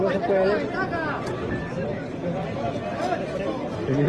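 Crowd chatter: several men's voices talking over one another, busiest in the first second and a half.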